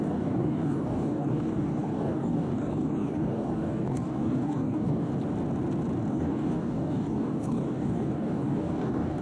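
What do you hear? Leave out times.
Steady cabin noise of an airliner in flight: an even, unbroken rush of engine and airflow noise heard from inside the cabin, strongest in the low range.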